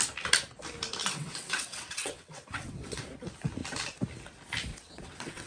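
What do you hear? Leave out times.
Rustling, scratching and scattered clicks from Dalmatian puppies moving about on fabric bedding.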